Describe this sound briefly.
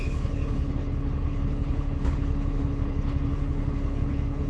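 Alexander Dennis Enviro200 MMC single-deck bus heard from inside the saloon on the move: a steady engine and drivetrain hum over road noise.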